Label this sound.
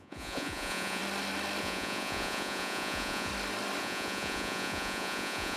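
blender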